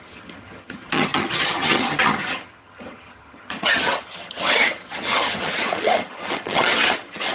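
Fabric of a Marchway ultralight folding camping cot rubbing and scraping as its long side pole is worked through the fabric sleeve. There is one scraping burst about half a second in, then a run of repeated strokes from about three and a half seconds in.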